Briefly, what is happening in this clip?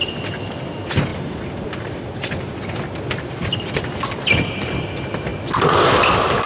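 Épée bout on the piste: scattered shoe squeaks and blade clicks.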